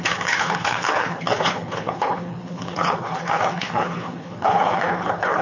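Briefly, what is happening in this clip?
Stiff clear plastic clamshell packaging being handled and pulled apart, crackling and clicking in irregular bursts as a weapon light is freed from its tray.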